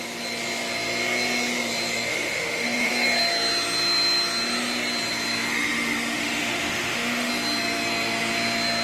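Shark Rocket self-cleaning stick vacuum running on carpet: a steady motor whine with a high tone over the rush of air, its note wavering slightly as the floor head is pushed back and forth.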